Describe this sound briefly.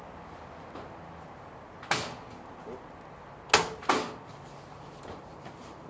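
Hands-on work on a tarp-covered dog pen.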